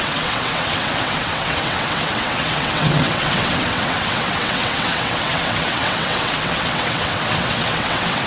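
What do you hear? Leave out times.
Steady rain falling: a dense, even hiss of drops, with an occasional sharper tick of a single drop.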